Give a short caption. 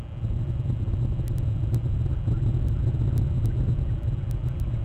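A loud, steady low rumble.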